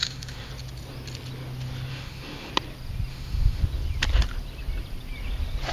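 Sparse light clicks and rustles from hands working steel forceps to unhook a fish. A low handling rumble on the microphone grows louder about two and a half seconds in.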